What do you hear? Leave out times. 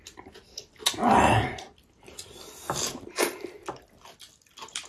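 Close-up eating sounds: wet chewing, lip-smacking and sucking on pickled pork feet, with many small clicks.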